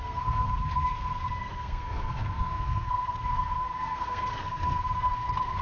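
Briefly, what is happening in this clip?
Wind buffeting a boat-mounted camera's microphone and water rushing past the hulls of a sailing catamaran under way, with a steady high whine running throughout.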